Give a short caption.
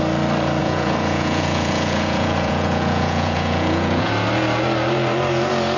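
Engine of a small pulling vehicle held at high, steady revs at full throttle while it pulls a weight sled.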